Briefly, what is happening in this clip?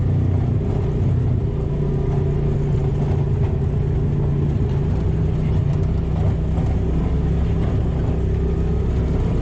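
Polaris RZR side-by-side engine running and driving along a dirt trail, heard from inside the open cab, its pitch rising and falling as the throttle is worked.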